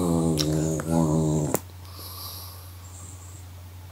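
A dog growling low and steadily, two growls back to back that stop short a little under two seconds in, while the dogs bicker.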